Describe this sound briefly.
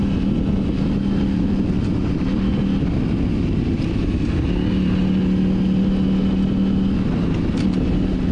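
KTM 790 Adventure R's parallel-twin engine pulling steadily on a dirt trail.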